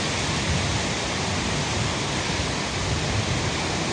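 Steady outdoor wind noise: air moving through the trees beside the track, with gusts buffeting the microphone as a low, flickering rumble.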